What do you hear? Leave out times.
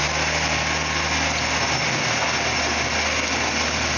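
Caterpillar 252 skid steer's diesel engine running steadily while working.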